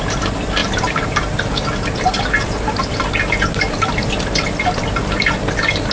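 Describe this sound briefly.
Homemade 3D-printed water feature: faint, irregular drips of water falling into its basin.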